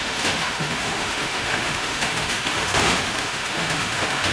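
Hailstones pelting the car, heard from inside the cabin: a dense, steady clatter of many small impacts, with one louder hit about three seconds in.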